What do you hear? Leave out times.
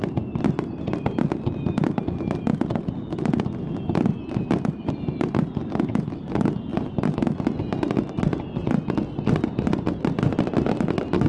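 Starmine fireworks barrage.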